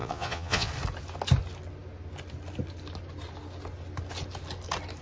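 Scattered light knocks and clicks of items being handled and set down on a table, a few sharper taps among them, over a steady low electrical hum.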